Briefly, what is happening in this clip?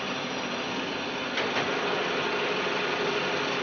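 WMW BFT 80 horizontal boring machine running with a steady hum while its rotary table turns.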